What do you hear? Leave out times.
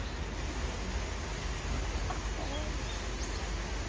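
Steady outdoor background noise with a low rumble, and faint short bird chirps scattered through it.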